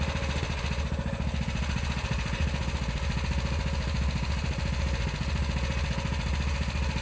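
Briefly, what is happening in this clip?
Walk-behind tractor (motoblock) engine running steadily at idle.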